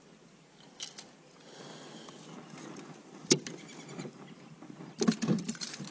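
Knocks and clatter of a metal-framed landing net being handled and set down on the deck of a small fishing boat, with a sharp click about three and a half seconds in and a short flurry of knocks near six seconds.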